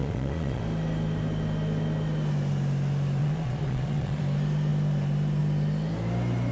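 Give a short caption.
Compact articulated farm loader's engine running steadily under load while pushing a manure scraper blade.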